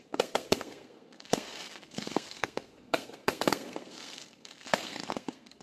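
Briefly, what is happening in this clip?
Aerial fireworks firing in rapid succession.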